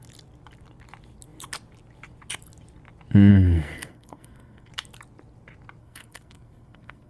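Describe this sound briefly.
Close-miked ASMR kissing sounds: a string of wet lip smacks and mouth clicks.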